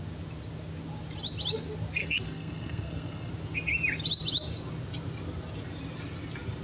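Birds chirping faintly: short, quick chirps in two clusters, about a second in and again about three and a half seconds in, over a steady low background noise.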